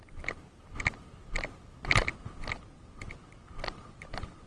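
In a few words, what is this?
footsteps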